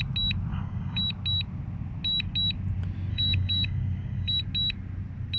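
DJI Mini 2 remote controller's return-to-home alert: high-pitched double beeps about once a second, six times, over a faint steady low rumble. The beeping signals that the drone is flying back home on automatic return-to-home.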